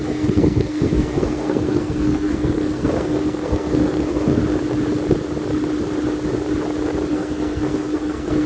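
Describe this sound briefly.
A steady low hum runs under an irregular rumbling, wind-like noise on the microphone.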